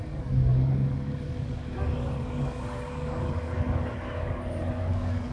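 A BMW 3 Series saloon's engine running low as the car rolls slowly past at low speed.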